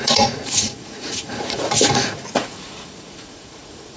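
A few sharp metallic clicks and scrapes, the loudest about a quarter second in, as a hand tool is set into and turns the bedknife screws on a Toro DPA cutting unit's bedbar, the screws coming loose.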